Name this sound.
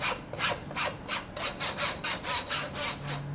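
sieve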